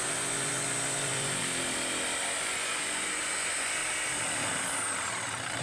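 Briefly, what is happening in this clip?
Corded Ridgid jigsaw cutting a curve in plywood.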